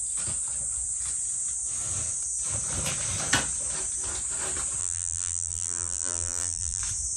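Cat licking and chewing a soft treat from its food bowl: soft irregular wet clicks, with one sharp clink against the bowl about three and a half seconds in. A steady high-pitched insect chirr runs underneath.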